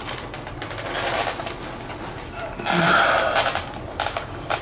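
A motorcycle helmet being pulled on over the head: its padding rubs and rustles against hair and skin, with a short breathy grunt about three seconds in. A few sharp clicks come near the end as the chin strap is worked.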